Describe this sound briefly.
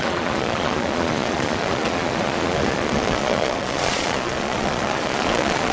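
Sea surf washing ashore with wind.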